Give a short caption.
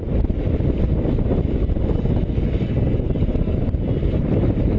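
Wind buffeting the camera's microphone aboard a small sailboat under sail: a loud, steady, low rumble that covers any other sound.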